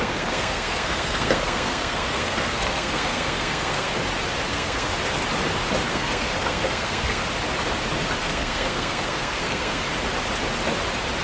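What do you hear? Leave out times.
Heavy rain falling steadily, with rainwater running through a gutter.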